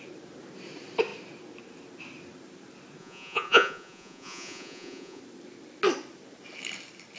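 A few short, sharp hiccups, about two seconds apart, the middle one a quick double, with faint soft noises between.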